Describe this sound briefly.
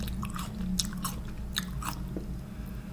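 A person biting and chewing a limp celery stalk close to the microphone.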